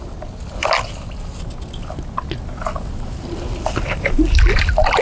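Hands groping in shallow pond water among grass, making small irregular splashes, drips and clicks that grow busier and louder near the end.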